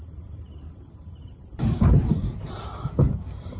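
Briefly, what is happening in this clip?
Crickets trill steadily with a faint regular chirping.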